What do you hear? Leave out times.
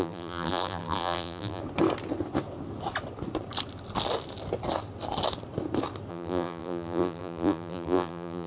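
Close-miked eating: chewing with irregular crisp crunches.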